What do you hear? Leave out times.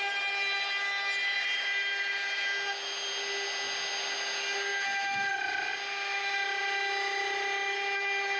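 DeWalt router with a 1.5 mm slot cutter running at full speed while cutting a T-trim groove along the edge of lightweight plywood: a steady high whine, with a few brief catches as the cutter takes the wood.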